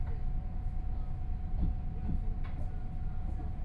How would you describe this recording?
from Chenggong Station to Changhua Station, Zoom H4n+ Soundman OKM II